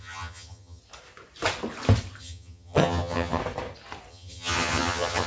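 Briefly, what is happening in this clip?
Hands sloshing and rinsing greens in a plastic basin of water, with scattered splashes and knocks.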